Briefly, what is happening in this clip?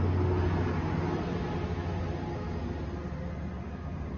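Tri-Rail push-pull commuter train pulling out of the station.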